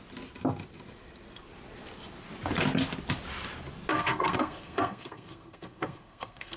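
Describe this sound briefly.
Wooden cabinet doors on European-style hinges being handled and adjusted with a screwdriver: clusters of clicks, taps and knocks.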